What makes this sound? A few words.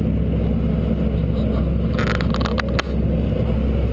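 engine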